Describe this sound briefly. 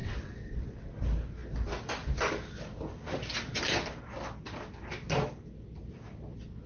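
A series of off-camera knocks and thumps from someone moving about and rummaging elsewhere in the house.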